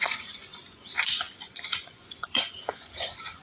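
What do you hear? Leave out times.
Irregular crunching clicks of footsteps on dry, clod-strewn soil and fallen leaves, about eight sharp steps.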